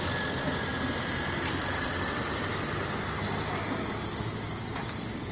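Steady low rumble of motor-vehicle engine noise.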